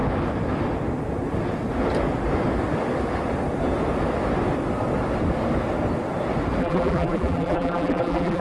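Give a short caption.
Passenger train passing at speed on the Northeast Corridor, its wheels clattering over the rails in a loud, steady rush with a faint whine.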